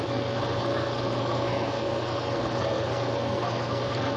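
A steady mechanical hum and whir with a constant low drone and a single held tone, unchanging throughout.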